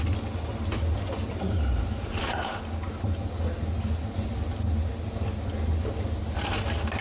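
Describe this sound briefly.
Intermittent clinks, knocks and rustles of tools, parts and plastic packaging being handled under a kitchen sink during a garbage disposal install, over a steady low hum.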